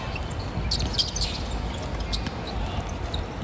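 A ball bouncing during play on a court, with scattered short sharp squeaks and knocks over a steady low rumble.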